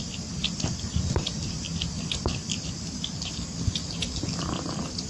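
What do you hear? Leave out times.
Domestic cat chewing a freshly caught mouse: a soft, irregular run of small crunching clicks.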